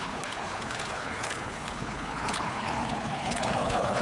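Road traffic at a street crossing: a vehicle driving past on the cross street, its tyre and engine noise growing louder near the end over a steady background rush.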